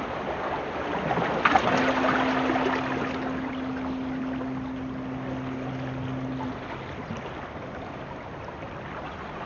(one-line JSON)
{"title": "Dover-Folkestone Heritage Coast, Capel le Ferne, Kent, UK - Sea swirling through rocks", "date": "2015-04-09 13:26:00", "description": "This recording was taken from a rock wave-breaker which you can just about see under the surface of the water. The mics were level with the surface of the rocks, so the sounds of the sea are about as loud as the sounds from within the wave-breaker of the water splashing and bubbling.\nAgain, you can hear the fog horn somewhere at sea in roughly 1 minute intervals.", "latitude": "51.10", "longitude": "1.25", "altitude": "3", "timezone": "Europe/London"}